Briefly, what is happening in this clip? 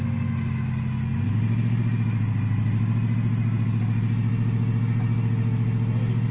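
Nissan Patrol Y62's V8 engine running steadily under load as it drags itself and the caravan out of a bog hole.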